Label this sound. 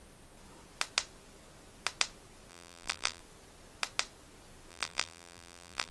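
clicks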